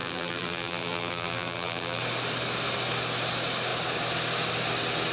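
Steady rushing of a small waterfall pouring into a pond, with a faint steady low hum underneath.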